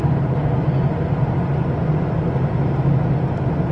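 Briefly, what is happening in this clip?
Steady cabin noise of an airplane in flight: an even drone of engines and rushing air, heaviest in a low hum, with no change throughout.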